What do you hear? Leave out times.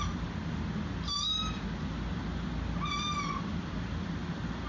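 Domestic cat meowing over and over.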